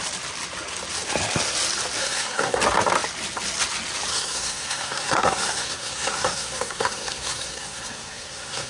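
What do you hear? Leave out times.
Scattered knocks and clatters from cooking work over a steady hiss of running stream water.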